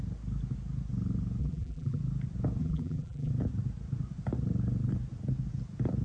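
Domestic cat purring steadily, the low purr rising and falling in pulses about a second long. From about two seconds in, soft ticks come roughly twice a second as its paws knead the plush bed.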